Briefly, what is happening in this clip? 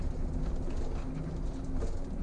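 City bus driving, heard from the driver's cab: engine running under a heavy low road rumble, its note shifting in pitch now and then, with a few knocks and rattles from the body.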